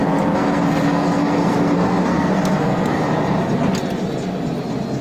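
Scania K113 coach's rear-mounted diesel engine running with a steady drone, heard from inside the passenger cabin, with a few faint clicks and rattles.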